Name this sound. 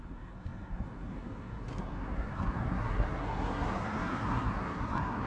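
car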